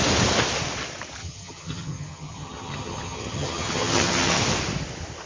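Small sea waves breaking and washing up on a sandy shore, the wash swelling twice, with wind buffeting the microphone.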